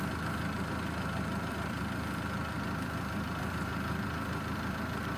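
Diesel engine of farm machinery idling steadily: a constant low engine drone with a steady higher tone on top.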